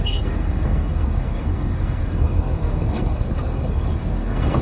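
Steady low rumble of a Mercedes-Benz OH 1521 coach under way, heard from inside the cabin: diesel engine and road noise while driving.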